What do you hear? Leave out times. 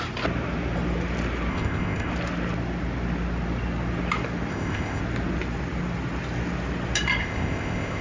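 Cooking at a small electric hot pot: utensils and the glass lid clink and knock against the pot over a steady low hum.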